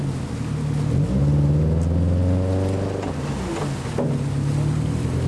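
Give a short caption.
Tugboat's diesel engine running.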